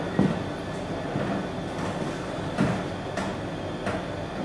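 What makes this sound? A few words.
rumble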